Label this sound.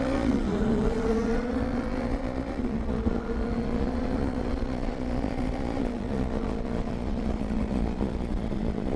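motorcycle engine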